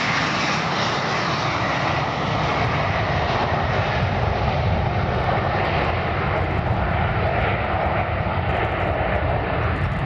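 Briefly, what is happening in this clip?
Tupolev Tu-154 tri-jet airliner's three rear-mounted jet engines at takeoff power.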